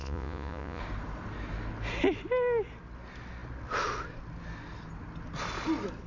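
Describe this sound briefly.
A cyclist breathing hard while pedalling.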